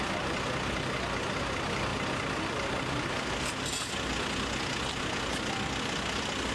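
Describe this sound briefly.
Fire engines' diesel engines idling steadily, a constant low hum, with voices faintly in the background.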